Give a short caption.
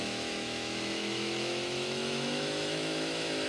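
Supercharged big-block V8 of a Pro Mod pulling tractor under full load on the sled.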